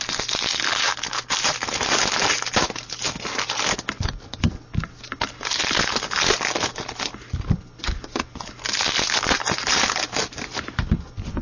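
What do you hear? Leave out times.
Foil wrappers of football card packs crinkling and being torn open in several irregular bursts, with short clicks of cards being handled in between.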